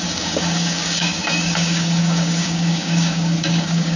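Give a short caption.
Oil sizzling in a wok as chopped aromatics and bay leaves fry, with a wooden spatula stirring and knocking against the pan in scattered clicks over a steady low hum.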